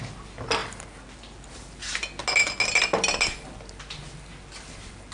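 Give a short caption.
Glassware and dishes clinking as they are moved and set down on a kitchen counter: a few light knocks.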